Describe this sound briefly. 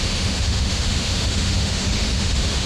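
Steady rushing of a waterfall about 20 metres high plunging into its pool, with a low rumble underneath.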